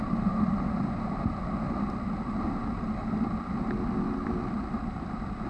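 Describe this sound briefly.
Steady, muffled underwater noise picked up by a camera filming below the surface.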